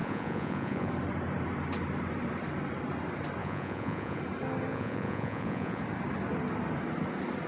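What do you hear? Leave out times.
Steady roar of an airliner's cabin in flight: jet engine and airflow noise heard from inside the plane.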